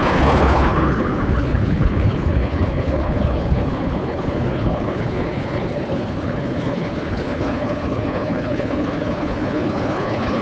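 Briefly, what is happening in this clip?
Double-deck TGV high-speed train running past: a steady loud rolling of wheels on rail with a faint hum.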